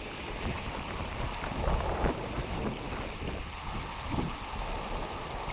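Small mountain stream running over rocks, with wind gusting on the microphone.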